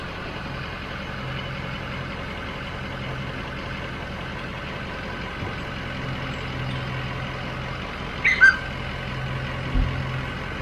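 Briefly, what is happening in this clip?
Bus engine running slowly as the bus reverses.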